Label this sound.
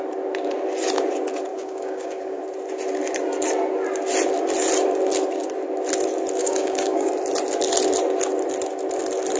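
candy wrapper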